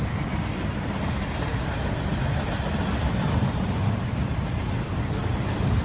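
Loaded freight-train flatcars rolling past: a loud, steady rumble of steel wheels on rail.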